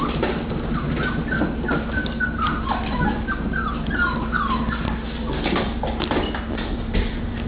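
Pit bull puppies whimpering and yipping in quick, short, high-pitched calls, mostly in the first half, with scattered light clicks and taps over a steady low hum.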